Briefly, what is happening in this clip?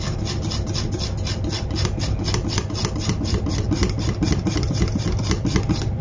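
Wire whisk beating thick chocolate cake batter in a glass bowl.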